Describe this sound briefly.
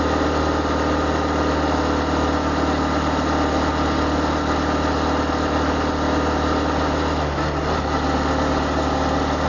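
Honda Cross Cub CC110's single-cylinder four-stroke engine running steadily under way, heard from the rider's ears with wind rush.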